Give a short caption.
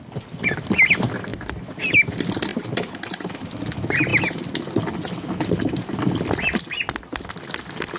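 Pekin ducklings peeping in many short, high chirps, over the rustle of wood-shavings bedding as they move and forage in it.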